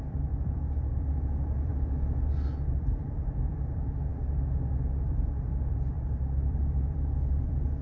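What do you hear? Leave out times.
Steady low rumble of a moving car heard from inside its cabin: engine and tyre noise on the road, with a few faint clicks.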